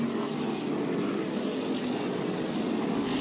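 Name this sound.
race cars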